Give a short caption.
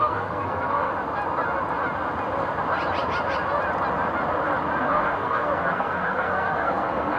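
A large flock of geese honking continuously, many calls overlapping into a steady chorus.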